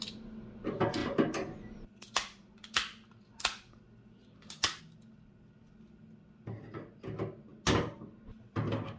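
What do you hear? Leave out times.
Plastic modular DIN-rail circuit breakers and relays being handled, set down and snapped onto the mounting rail of a steel panel enclosure: a run of sharp plastic clicks and clacks, unevenly spaced, with short quiet gaps.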